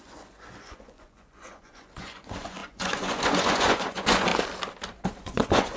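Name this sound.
cardboard box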